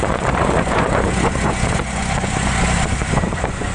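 Ride noise from inside an open-sided auto-rickshaw moving at speed: the engine and road rumble, wind buffeting the microphone, and many small rattles of the body.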